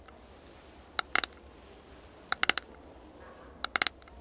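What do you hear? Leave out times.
Fingernails tapping on a plastic cosmetics jar of cleansing pads.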